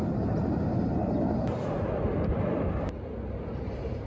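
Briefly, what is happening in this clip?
Distant rumble of Blue Impulse's Kawasaki T-4 jets flying in formation overhead.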